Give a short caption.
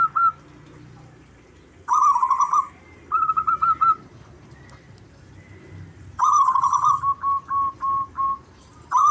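Zebra doves (perkutut) cooing.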